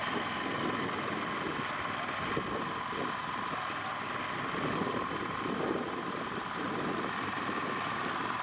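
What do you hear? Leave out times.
Kubota power tiller's single-cylinder diesel engine running steadily under heavy load, with an uneven low chugging, as the two-wheel tractor strains to pull a trailer of rice sacks out of deep mud.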